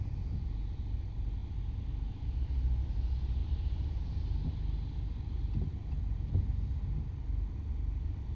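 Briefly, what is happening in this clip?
Low, steady rumble of a 1996 Acura Integra GSR's 1.8-litre DOHC VTEC four-cylinder idling, heard from inside the cabin.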